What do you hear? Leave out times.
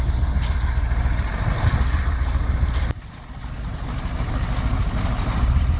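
KAMAZ truck's V8 diesel engine running under load as the truck pulls a loaded trailer through deep snow, a steady deep rumble.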